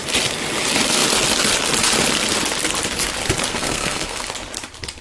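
Packaging rustling and crinkling as a LEGO set's box is opened and its contents handled, with one sharp knock about one and a half seconds in.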